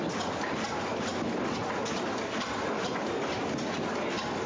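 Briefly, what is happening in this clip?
Vintage stationary gas engines running, a steady loud mechanical clatter of rapid clicks and knocks from their valve gear and linkages.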